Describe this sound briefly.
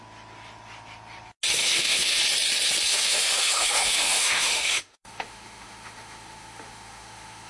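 Car-interior detailing noises across several quick cuts: two loud bursts of hiss, a brush scrubbing with rapid scratchy strokes, and a corded cleaning machine running with a steady hum.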